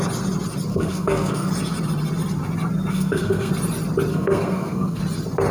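Marker pen writing on a whiteboard: short, irregular strokes and taps of the tip against the board, over a steady low hum.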